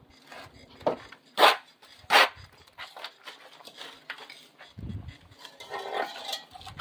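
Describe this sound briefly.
Irregular sharp knocks and clinks of bricklaying work.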